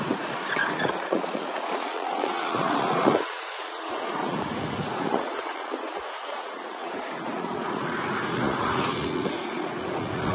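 Several motorcycle engines running on a practice course, their revs rising and falling as the bikes ride, loudest just before three and a half seconds in.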